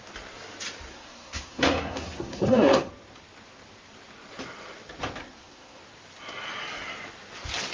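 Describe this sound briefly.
Clicks and knocks of a metal electrical breaker panel being handled, its door and switches worked while the breakers are checked during a power outage.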